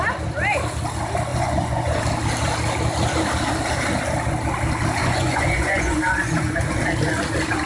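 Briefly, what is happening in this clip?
A boat's engine runs steadily with a low, evenly pulsing rumble as the boat moves through choppy sea, with water splashing along the hull. Passengers talk in the background.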